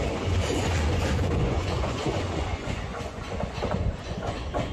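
Passenger-train coach wheels rolling slowly over a steel girder bridge: a low rumble with irregular clacks at the rail joints, dying away over the last few seconds as the rear coaches pass.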